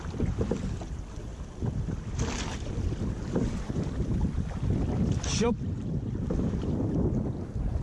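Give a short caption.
A llaüt being rowed at sea: wind buffets the microphone over the steady rush of water along the hull.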